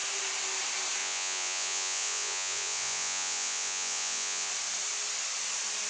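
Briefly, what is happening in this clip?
Handheld electric polisher running continuously on a stainless steel handrail: a steady motor whine over a strong hiss.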